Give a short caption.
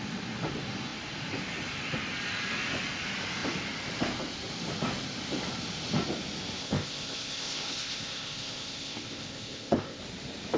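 Heritage steam train running.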